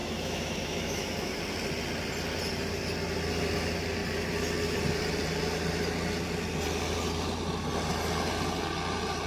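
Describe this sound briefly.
Diesel engines of a crawler bulldozer and an excavator running steadily while the dozer works the earth, a continuous low drone.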